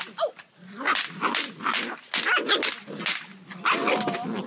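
A clapper snapped repeatedly, giving sharp cracks at an uneven pace of roughly two a second.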